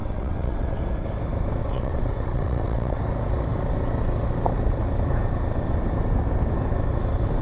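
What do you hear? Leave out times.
Kawasaki KLX dual-sport motorcycle's single-cylinder engine running at low speed while riding over a rocky track of loose pebbles.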